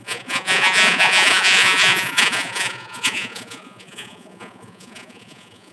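A bare hacksaw blade sawing through white PVC electrical conduit in quick back-and-forth strokes for about two seconds, until the cut stops. After that come a few faint clicks of brick rubble being handled.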